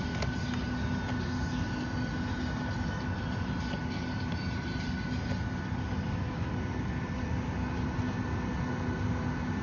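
Steady airliner cabin noise inside a Boeing 737-900ER: an even rushing drone with a low hum and a faint high steady tone. A few faint light clicks come near the start.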